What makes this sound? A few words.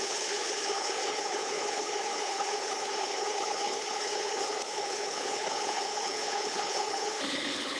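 forge blower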